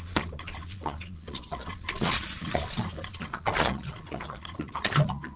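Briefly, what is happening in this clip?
Small waves lapping and slapping against the side of a small boat, irregular splashes, with odd knocks and clicks from rod and reel handling.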